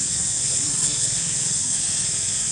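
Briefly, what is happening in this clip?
Steady outdoor background noise: an even high hiss over a low rumble.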